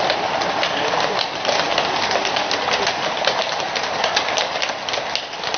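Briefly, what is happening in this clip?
Horses' iron-shod hooves clip-clopping on paving stones as a horse-drawn carriage passes, over the steady rolling rumble of its wheels.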